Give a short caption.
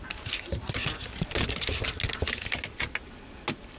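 Irregular plastic clicks and rattles of a wiring harness connector being worked loose by hand from a car's light combination switch module.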